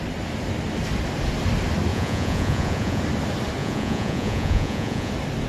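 Ocean surf washing in as a steady hiss, with wind rumbling on the microphone.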